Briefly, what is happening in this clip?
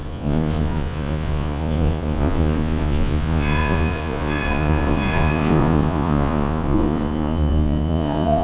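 Amsterdam city tram running along the street: a steady low rumble of wheels and running gear.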